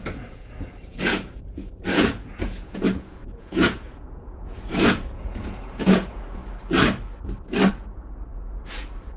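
A hand tool scraping and smearing joint compound onto a wall as it is worked into a textured coat: short rough strokes, about one a second.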